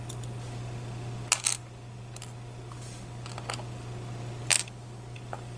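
Small sharp metallic clicks and taps from a Medeco Biaxial lock cylinder being taken apart, a small tool working in its pin chambers to remove the pins. The loudest are a quick pair about one and a half seconds in and a single click about four and a half seconds in, with a few lighter ones between.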